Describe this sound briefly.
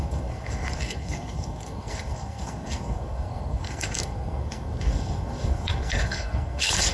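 Ferro rod scraped hard with a metal striker, throwing sparks into tinder on top of a Swedish fire torch: a few faint scrapes.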